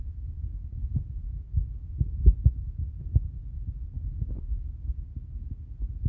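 Footsteps and handling noise from a handheld camera being carried while walking: a low rumble with irregular soft thumps.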